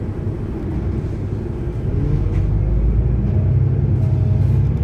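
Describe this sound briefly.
Autosan M10LF city bus's engine and drivetrain running as the bus drives, heard from inside the cabin, with a whine that rises and falls in pitch.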